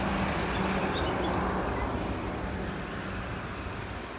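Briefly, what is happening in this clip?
Distant jet engine noise from a Boeing 737-700's CFM56 engines as the airliner rolls out after landing.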